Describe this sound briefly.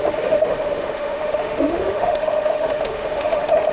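Muffled underwater sound recorded by a submerged camera.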